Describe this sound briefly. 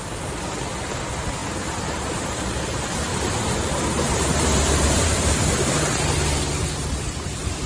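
Steady rushing hiss of heavy rain and running water. A Honda SUV drives through deep floodwater.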